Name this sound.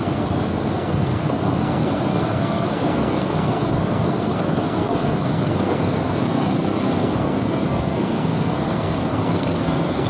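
boat engine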